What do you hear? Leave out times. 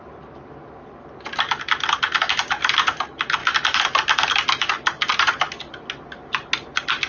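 Computer keyboard typing.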